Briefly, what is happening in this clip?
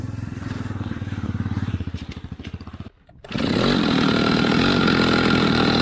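Small two-stroke chainsaw engine of a homemade all-wheel-drive motorcycle running under way.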